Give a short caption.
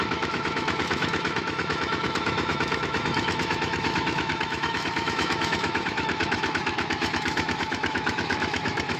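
Single-cylinder diesel engine of a Kubota RT-series walking tractor running under load while pulling a trailer, with a rapid chugging beat.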